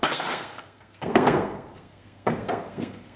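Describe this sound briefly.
Pneumatic nail gun firing nails through timber cladding boards into a wooden frame.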